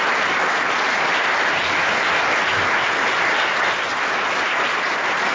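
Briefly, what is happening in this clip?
Theatre audience applauding steadily, a dense sustained clapping.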